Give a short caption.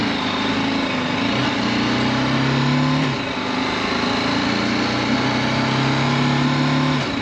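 BMW G310GS single-cylinder motorcycle engine under way over steady wind rush.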